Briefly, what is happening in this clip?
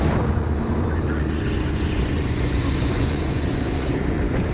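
Go-kart engine heard from on board at racing speed, its pitch rising as the driver accelerates and falling when he lifts for corners.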